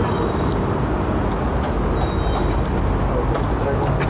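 Steady city street traffic rumble, with faint high thin whistling tones coming and going in the middle.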